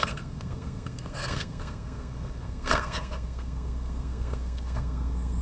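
Handling noise from the camera: a few short rubs and scrapes against the microphone, loudest just after the start and again about two and a half seconds in, over a steady low rumble. A faint, thin high whine comes in near the end.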